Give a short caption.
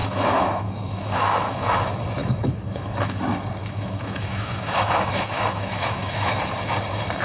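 Molded balls of coarse, gritty sand crushed and crumbled by hand, the grains crunching and pouring down onto the heap in a continuous gritty crackle that swells and eases with each squeeze.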